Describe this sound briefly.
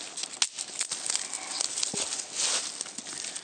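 Small dry twigs and bark handled and laid onto a smouldering tinder bundle: dry rustling and crinkling, broken by a few sharp cracks.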